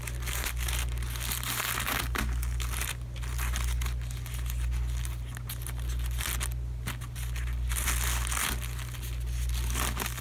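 Individually wrapped CVS Health ultra thin pad being unwrapped by hand: the thin plastic wrapper crinkles and tears open, with four sharp snaps along the way.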